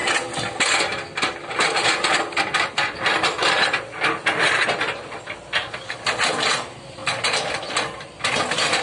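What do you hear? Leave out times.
Hitachi excavator's diesel engine running steadily.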